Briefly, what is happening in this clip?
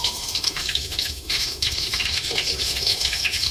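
Hot cooking oil in a wok sizzling and crackling steadily as puffed fried macaroni is scooped out with a wire strainer.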